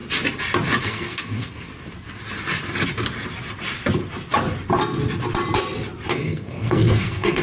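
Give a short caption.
Irregular clicks, knocks and scraping as a pickup's fuel tank, its hoses and heat shield are pushed and adjusted into place by hand.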